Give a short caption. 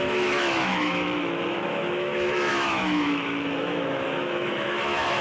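A pack of 358 sprint cars racing, their 358 cubic-inch V8 engines loud and overlapping, each one rising and falling in pitch again and again as the cars come past.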